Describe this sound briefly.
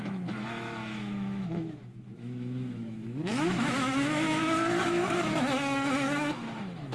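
Off-road rally buggy engines revving hard on a dirt stage, the pitch climbing and dropping with each gear change and lift.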